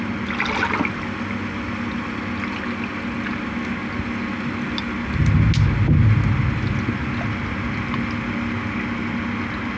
still boat on the peer of barreiro deep at night
10 September 2011, 15:01